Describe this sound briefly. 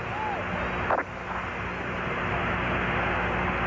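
Steady hiss with a low hum from an open air-to-ground radio loop between transmissions.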